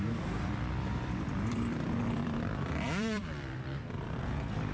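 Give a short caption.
Several off-road dirt bike engines revving up and down as riders pass close one after another, the pitch rising and falling again and again.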